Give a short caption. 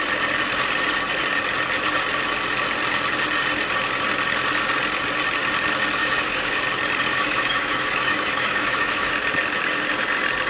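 Craftsman 113.225931 6x48-inch belt and 9-inch disc sander running steadily, its motor and belt-driven belt and disc turning at an unchanging speed. The belt's tracking has drifted off again, which the owner finds very sensitive.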